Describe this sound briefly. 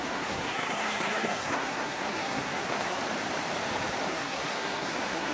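Steady rushing of a waterfall and the water running below it, an even noise that holds at one level throughout.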